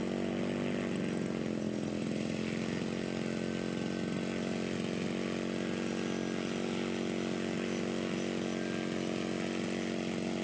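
Engine of a 1/3-scale Fokker Dr.I triplane model idling steadily on the ground, its pitch wavering slightly in the first couple of seconds.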